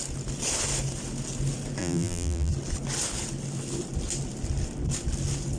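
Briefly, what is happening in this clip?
Thin plastic bag crinkling and rustling in repeated bursts as banana peels are put into it by hand.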